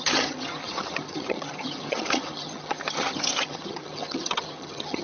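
Close-miked eating sounds: chewing with wet mouth smacks and clicks, irregular and scattered throughout.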